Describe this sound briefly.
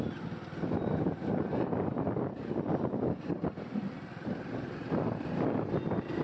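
Wind buffeting the microphone of a two-wheeler being ridden at speed, with engine and road noise underneath.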